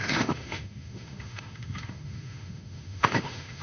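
Hands groping through wet rice plants and mud at the mouth of a field-crab burrow: rustling and wet squelching, loudest in the first second, with one sharp rustle about three seconds in.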